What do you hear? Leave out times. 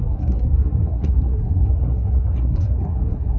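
Steady low road rumble inside a moving car's cabin, with scattered small clicks and crunches of people biting and chewing fried chicken.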